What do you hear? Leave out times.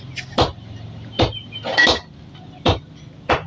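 Wet smacking and slurping mouth sounds of someone eating juicy ripe gincu mango, biting the flesh off the skin.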